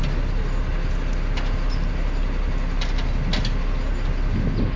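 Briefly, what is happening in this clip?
Grapple crane truck's engine running steadily.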